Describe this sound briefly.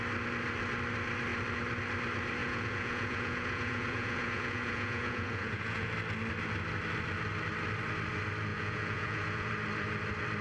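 Motorcycle engine running steadily at cruising speed.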